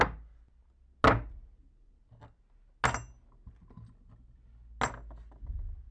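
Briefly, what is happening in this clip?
Metal parts of a restored cast-iron hand meat grinder being put back together.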